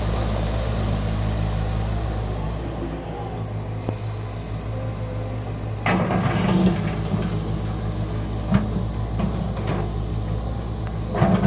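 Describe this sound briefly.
Volvo EC210 crawler excavator's diesel engine running under hydraulic load while the bucket digs into rock and earth, with loud clattering and scraping of stones several times.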